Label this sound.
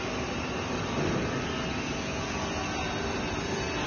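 machinery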